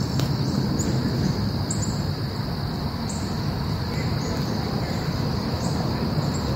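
Steady high insect trill with no breaks, with short high chirps repeating every half second to a second, over a low outdoor rumble.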